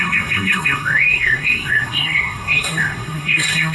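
A small bird singing: a fast run of short chirps, about seven or eight a second, then a few rising, slurred whistles, then another fast run of chirps near the end.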